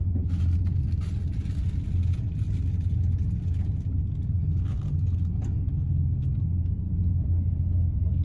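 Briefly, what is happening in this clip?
Steady low engine and road rumble heard from inside a bus cabin as it moves slowly.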